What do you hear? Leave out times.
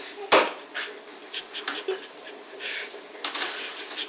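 A string mop is lifted out of a plastic spin-mop bucket and pushed across a tiled floor.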